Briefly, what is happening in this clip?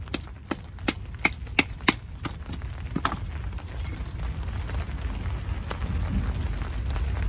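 Firewood being split by batoning.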